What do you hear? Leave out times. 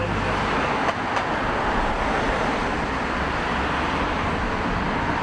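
Steady city road traffic: cars running past in slow, dense traffic.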